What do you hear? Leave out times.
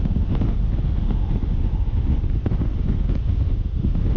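Suzuki Thunder motorcycle engine running under way, with wind rushing over the microphone.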